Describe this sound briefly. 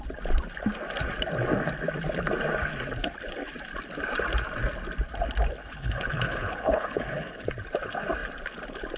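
Muffled underwater sound picked up through a camera's waterproof housing: a wash of water noise with scattered crackles and clicks.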